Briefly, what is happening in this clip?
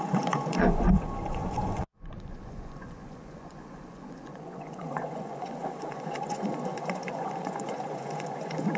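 Underwater ambience heard through a camera's waterproof housing: a steady rushing hiss with scattered small clicks.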